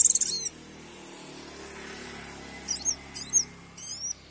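Female white-eye (pleci) calling: a loud, rapid high trill at the start, then three short, high, sweeping call notes about three to four seconds in. This is the female's call used as a lure to rouse male white-eyes to sing. A low steady hum runs underneath.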